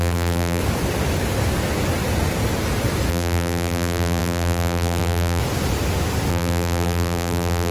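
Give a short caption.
Steady rush of a small mountain river's flowing water, even and unbroken.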